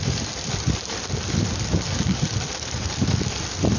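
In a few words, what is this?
train, rain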